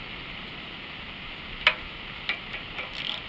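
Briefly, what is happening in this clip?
Ratchet wrench clicking in quick repeated strokes as the carburetor mounting bolts are tightened down.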